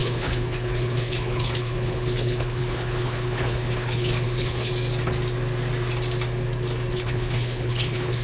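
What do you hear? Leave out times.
Handheld shower head running, a steady hiss of water spray, with a steady low hum underneath.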